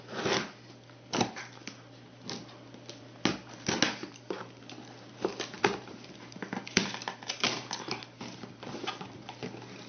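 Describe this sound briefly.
Clear plastic wrap being torn and crinkled off a cardboard box by hand, with irregular crackles and knocks as the cardboard flaps are pulled open.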